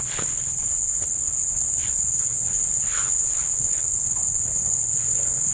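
Insects trilling in a steady, high-pitched drone, with a few faint knocks and rustles beneath it.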